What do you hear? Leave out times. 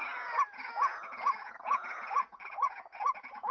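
White-breasted waterhen, female, calling.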